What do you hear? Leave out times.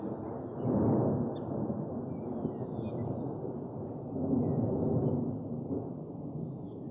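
Thunder from a supercell thunderstorm: a long, low rolling rumble that slowly fades.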